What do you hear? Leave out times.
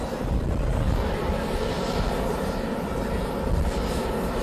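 Gas hand torches roaring steadily as they heat hot glass, with a deep low rumble underneath.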